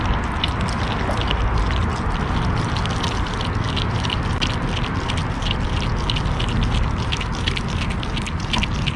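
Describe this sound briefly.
Lycan Shepherd puppy chewing a whole raw fish: a run of quick, irregular wet crunches and clicks as its teeth work through the bones and scales.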